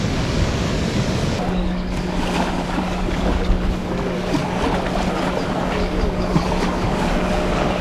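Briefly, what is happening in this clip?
Wind and small waves on a beach shore.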